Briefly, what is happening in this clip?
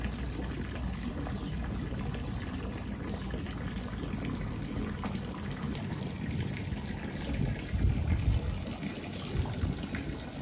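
Thin streams of water falling and splashing into a koi pond, a steady trickling splash.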